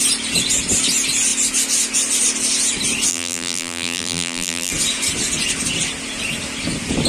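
A small flock of budgerigars chattering: a dense, continuous run of rapid, high-pitched chirps and squeaks.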